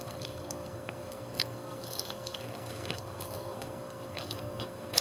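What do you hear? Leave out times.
Close-miked chewing and biting of french fries and fried chicken, with scattered sharp crunches and mouth clicks over a faint steady hum.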